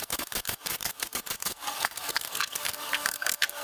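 Irregular clicking, rattling and scraping of metal parts and bolts as the rocker box is taken apart on a Harley-Davidson Twin Cam 103 engine.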